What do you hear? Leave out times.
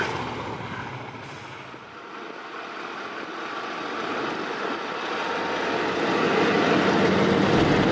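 Heavy diesel trucks driving past one after another, each engine and its tyre noise swelling as it comes close and fading as it moves away.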